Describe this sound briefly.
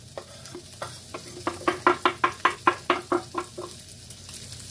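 Chopped onions, shallots and mushrooms being scraped off a wooden cutting board into a pan of hot bacon fat, over a steady frying sizzle. A couple of sharp knocks come first.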